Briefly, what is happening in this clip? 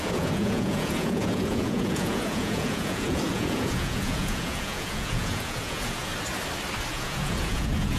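Heavy rain falling steadily in a thunderstorm, with low rolls of thunder that swell and fade several times.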